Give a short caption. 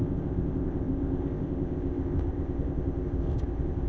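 Steady road and engine noise inside a car driving along a highway: an even low rumble.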